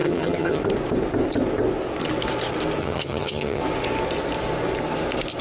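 Knuckles knocking on a dorm room door: a quick run of about eight raps within the first two seconds, then only a steady background hum.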